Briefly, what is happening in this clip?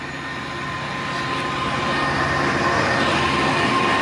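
A diesel freight locomotive approaches.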